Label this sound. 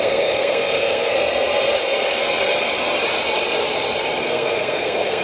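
machine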